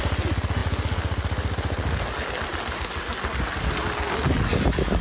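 Small engine idling close by with a rapid, even low pulse, over the steady hiss of heavy rain.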